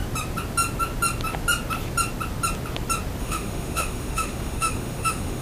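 A faint, steady run of short high chirping squeaks, about four or five a second, each at the same pitch.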